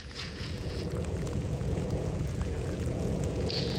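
Steady rumbling wind noise on the microphone with the patter of light rain, slowly growing louder.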